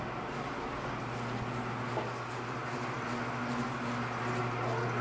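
Automatic copper-wire stripping machine running steadily with a constant low hum as it strips 500 MCM copper cable.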